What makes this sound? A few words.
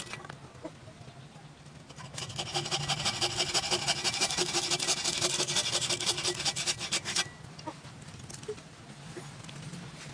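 hacksaw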